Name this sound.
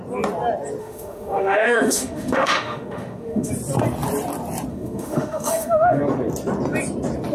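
crowd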